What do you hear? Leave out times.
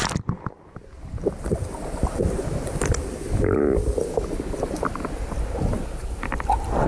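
River water sloshing and splashing against a camera held at the surface, with muffled thumps and gurgles as it dips in and out.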